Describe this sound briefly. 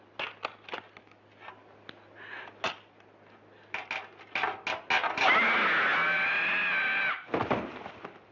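A run of short sharp knocks and scuffs.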